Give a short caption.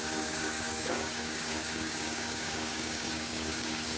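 Hand-held power ratchet whirring as it runs nuts onto the upper strut mount studs of a 2005 Chevy Cobalt.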